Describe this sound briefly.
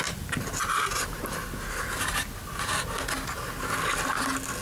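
Handling sounds from a model rocket and a plastic glue bottle: scattered light scrapes and rubs.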